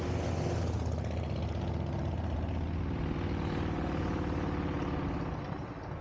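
Harley-Davidson V-twin motorcycle engines running at road speed, a steady low drone. It eases off over the last couple of seconds, then cuts off suddenly near the end.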